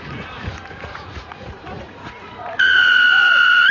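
Rugby referee's whistle: one long, loud, steady blast of about a second starting near the end, rising in pitch as it stops, blown as the try is scored. Before it, scattered shouts from players and a thin crowd.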